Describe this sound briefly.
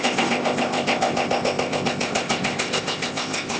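Hydraulic breaker hammers on excavators pounding rock, the nearest an MTB 285 on a CAT 330D, over the excavators' diesel engines.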